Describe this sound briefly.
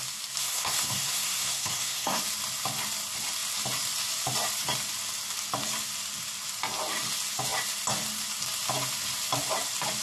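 Sliced onion and garlic sizzling in hot oil in a nonstick pan, stirred with a spatula that scrapes and clicks against the pan.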